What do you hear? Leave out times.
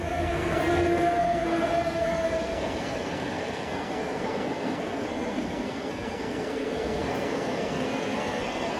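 A train running past on the tracks: a long, steady rush of wheel-on-rail noise.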